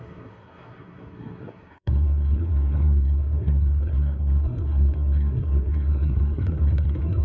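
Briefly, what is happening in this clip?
Riding noise from a handlebar-mounted camera.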